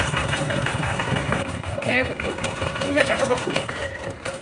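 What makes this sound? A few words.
motorcycle engine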